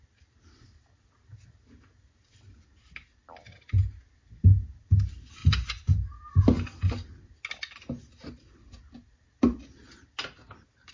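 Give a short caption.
Small clicks and scrapes of metal on hard plastic as an old bolt is worked into the holes of an old plastic coolant pipe to pry out its plastic bolt-sleeve inserts.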